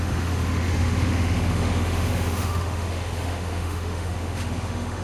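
Goodman central air-conditioning condenser units running: a steady low compressor hum under the whoosh of the condenser fan, with a few footsteps on gravel.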